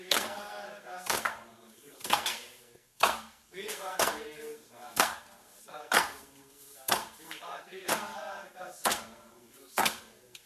Mapia- Amazonas, Brazilië - batisao: hammering the vine
batisao: hammering the vine
Região Norte, Brasil, 9 July 1996, 08:04